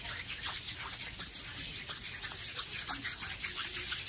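Hands fluttering and fingers rubbing close to the microphone: a quiet, steady stream of tiny crackles and soft swishes.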